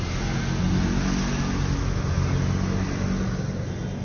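Steady rumble of road traffic, with a low vehicle engine hum that is strongest in the middle.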